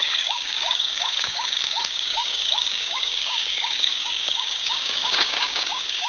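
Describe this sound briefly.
Night chorus.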